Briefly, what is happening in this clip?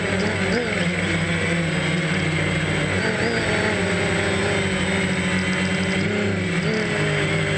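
DJI Phantom quadcopter's motors and propellers running steadily in flight, a buzzing drone whine heard close up from the aircraft itself.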